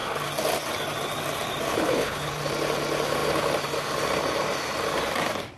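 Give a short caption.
A motor running with a steady low hum that comes and goes over outdoor background noise.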